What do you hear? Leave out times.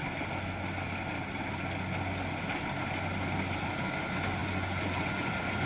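Kubota DC-70 Plus combine harvester's diesel engine running under load while cutting rice, with a steady low hum, growing louder as the machine comes closer.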